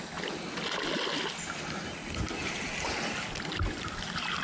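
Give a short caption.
A hooked fish splashing and thrashing at the surface as it is reeled in.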